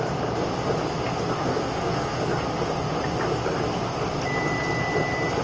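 Steady rushing, watery noise of a planted aquarium's running water, even throughout, with a brief thin high tone about four seconds in.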